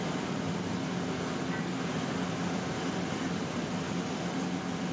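Skew rolling mill for steel balls running, its motor-driven universal-joint spindles turning the rolls with a steady, loud mechanical drone and low hum while hot steel is rolled.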